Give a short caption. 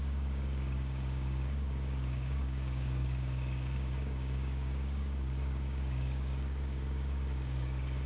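Chinese-made mini excavator's engine running steadily up close.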